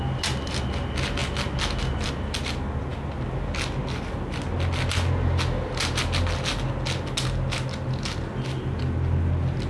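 A stickerless MoYu MeiLong 5x5 speed cube being turned by hand: a rapid, irregular run of plastic clicks and clacks as its layers snap round.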